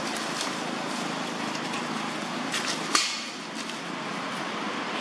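Crackling rustles of dry leaf litter over a steady hiss, with one sharp knock about three seconds in.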